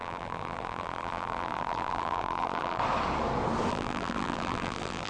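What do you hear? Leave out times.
A van passing on the road.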